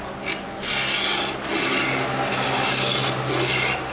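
Hedge shear blade being stroked back and forth on a whetstone, a gritty scraping in about five strokes of under a second each.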